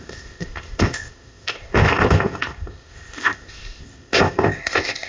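A few sharp cracks and snaps: a dense, loud cluster about one and a half seconds in and another short group about four seconds in.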